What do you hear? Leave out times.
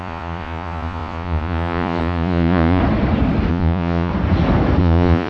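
Engines of a twin-engine jet airliner at takeoff power as it climbs out after lift-off.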